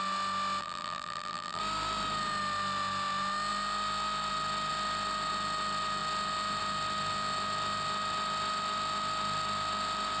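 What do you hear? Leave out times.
Electric 450-size RC helicopter in flight, heard from on board: a steady, high whine from the brushless motor and gears over the rotor's hum.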